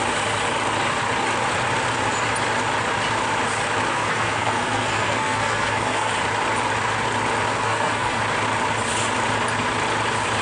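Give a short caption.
Heavy diesel log truck engine running steadily at idle, a continuous unbroken drone.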